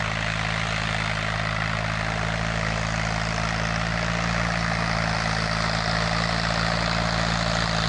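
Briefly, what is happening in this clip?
Deutz-Fahr Agromaxx 60 tractor's diesel engine running under load while pulling a three-bottom plough through the soil. It is a steady drone that grows louder as the tractor comes closer.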